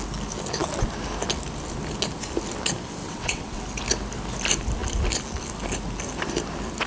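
A person chewing a mouthful of sushi roll close to the microphone, mouth closed: a steady run of small wet clicks and soft crackles.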